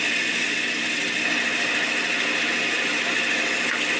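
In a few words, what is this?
band saw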